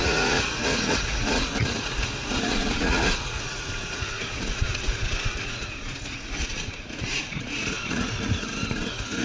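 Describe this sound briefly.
KTM EXC enduro motorcycle engine being ridden hard on a dirt race lap, revving up and dropping back over and over, with a couple of sharp knocks.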